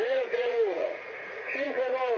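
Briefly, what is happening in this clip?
Speech only: a man speaking Italian, reading out a radio contest exchange, "59-001", in two stretches with a short pause between.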